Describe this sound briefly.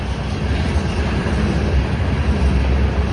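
Open hopper cars of a CSX freight train rolling past close by.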